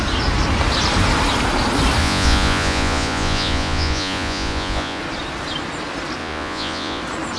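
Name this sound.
ambient noise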